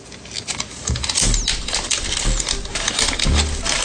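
Small clear plastic zip bag of copper standoffs being pulled open and handled, crinkling in the fingers, with a couple of louder crackles and a few soft thumps.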